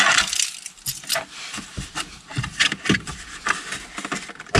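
Plastic centre-console trim of a Toyota Prius being pried and pulled loose by hand: a run of clicks, rattles and scrapes, with a heavy knock near the end.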